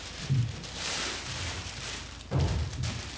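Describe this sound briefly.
Rustling and rubbing as printed sheets are handled and folded by hand.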